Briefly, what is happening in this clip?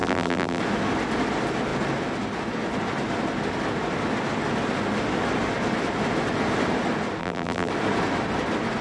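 Heavy rain falling on a car's roof and windows, heard from inside the cabin: a steady, even hiss.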